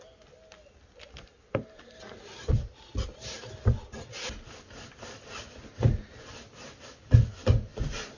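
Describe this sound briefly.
Bread dough being handled and cut with a kitchen knife on a floured wooden board: irregular knocks and thumps on the wood.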